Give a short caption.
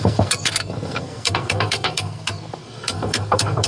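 Irregular metallic clinks and knocks of steel parts being handled and fitted: the bolts, coil springs and nuts of a Bush Hog 3008 rotary mower's slip clutch are put on against the clutch plates.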